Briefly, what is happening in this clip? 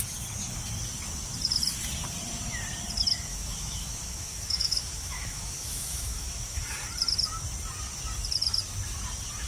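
Insects droning steadily at a high pitch.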